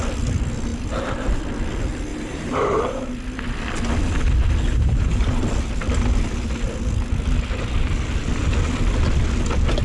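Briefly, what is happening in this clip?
A Scott Ransom full-suspension mountain bike descending a dirt downhill trail: continuous tyre roar and frame and drivetrain rattle, with heavy wind rumble on a chin-mounted action camera. A few knocks from bumps and landings.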